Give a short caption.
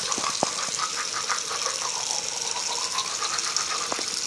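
Bathroom sink tap running steadily, a constant hiss of water with a few faint clicks.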